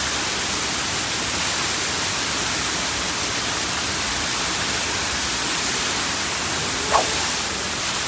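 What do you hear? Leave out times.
The roar of Niagara Falls pouring down past the mouth of a rock tunnel.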